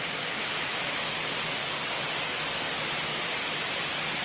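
Steady rushing of flowing river water, an even hiss that holds at one level.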